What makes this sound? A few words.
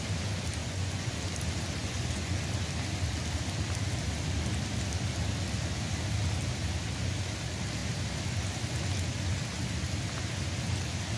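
rain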